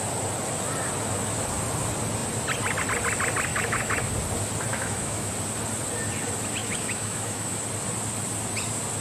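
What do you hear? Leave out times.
Outdoor ambience in a date palm grove.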